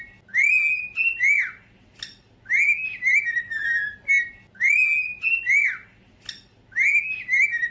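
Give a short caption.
Two cockatiels whistling a duet.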